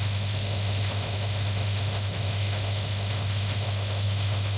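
Diced pancetta sizzling in a hot pan: a steady hiss over a low, steady hum.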